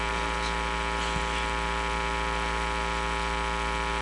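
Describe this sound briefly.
Loud, steady electrical mains hum with a buzzing edge from the public-address sound system, holding at one pitch.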